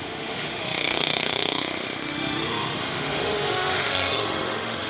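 A vehicle engine running close by amid street traffic, a loud, steady drone.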